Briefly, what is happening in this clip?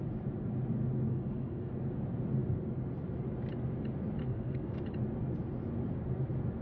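Steady in-cabin running sound of a 2008 Mazda 3's 2.0-litre four-cylinder petrol engine with tyre and road noise while driving at a fairly constant speed.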